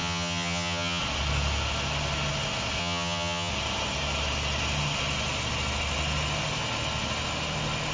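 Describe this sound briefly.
Aircraft pushback tug's diesel engine running steadily at low revs, with a steady high whine above it.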